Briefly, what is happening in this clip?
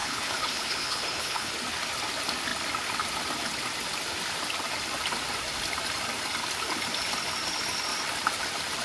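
Rocky mountain stream flowing: a steady, even rush of water over stones.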